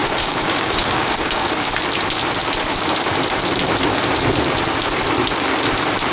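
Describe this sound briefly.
Steady rain falling on leaves and a wooden deck railing, a dense, even patter of drops.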